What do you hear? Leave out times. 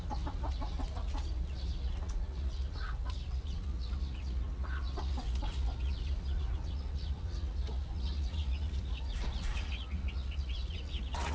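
Chickens clucking.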